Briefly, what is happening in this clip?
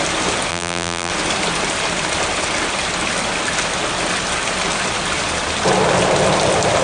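Heavy rain falling steadily, a dense patter of drops.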